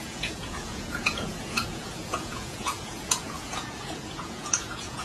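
A dozen or so faint, irregular clicks, roughly two a second, over a low steady hiss.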